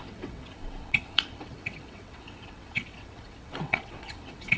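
A person chewing a mouthful of soft food (cornbread dressing with cranberry sauce, mac and cheese) close to the microphone. Quiet wet chewing is broken by a handful of short, sharp clicks spread across the few seconds.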